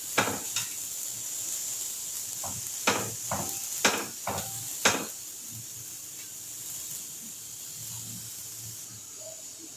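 Radish paratha frying in oil on an iron tawa with a steady faint sizzle, while a flat spatula taps and scrapes against the pan about eight times in the first five seconds as it presses and turns the paratha.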